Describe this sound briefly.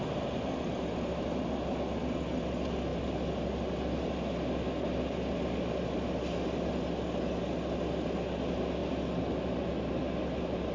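Car engine and cabin noise heard from inside a car creeping forward in a queue.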